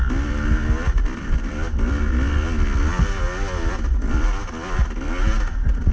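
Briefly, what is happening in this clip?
Yamaha YZ250 two-stroke single-cylinder dirt bike engine, heard from the rider's camera, revving up and down constantly as the throttle is worked over rough trail, with heavy rumble underneath.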